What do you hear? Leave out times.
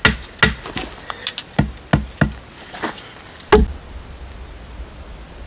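Hatchet chopping an upright wooden stake.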